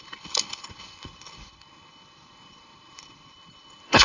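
A single shot from a 3-inch Smith & Wesson Model 317 revolver firing a CCI Stinger .22 LR round: one sharp crack near the end, with a short echoing tail, after a few faint clicks.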